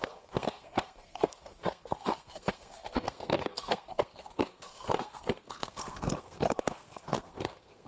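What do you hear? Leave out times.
Freezer frost crunching as it is bitten off a slab and chewed.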